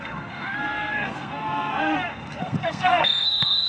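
People shouting during a football play, then a referee's whistle blows one steady, high-pitched blast of under a second near the end. The whistle is the loudest sound here.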